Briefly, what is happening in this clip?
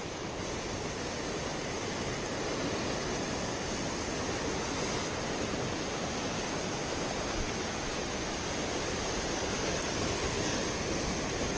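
Steady rush of ocean surf mixed with wind on the microphone, with a couple of brief knocks.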